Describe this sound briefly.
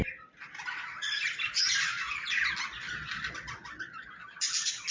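A flock of budgerigars chattering and chirping, with squawks among the warbling. Several bursts of low rumble break in.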